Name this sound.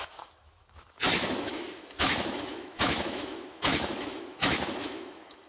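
shotgun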